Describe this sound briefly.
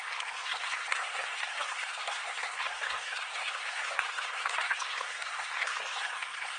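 A small mountain creek trickling and splashing over rocks in a steady, unbroken rush of water.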